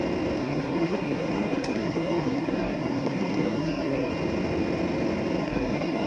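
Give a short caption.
Steady drone of a ship's machinery running.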